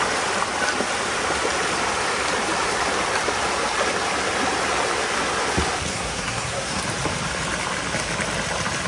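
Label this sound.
river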